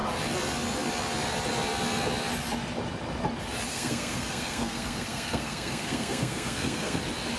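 Frecciabianca intercity passenger coaches rolling past at the platform: a steady rumble of wheels on the rails with a low hum.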